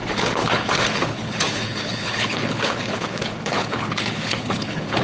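Stiff Dacron sailcloth rustling and crinkling as it is handled and pulled along, with irregular crisp crackles over a low steady hum.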